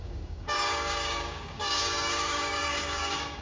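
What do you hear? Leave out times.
Santa Fe diesel locomotive's air horn sounding three blasts, a chord of several steady pitches.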